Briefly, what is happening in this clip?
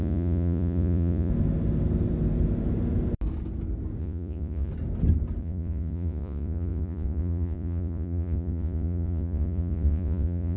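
Motorhome engine and tyre noise heard from inside the cab while driving along an asphalt road.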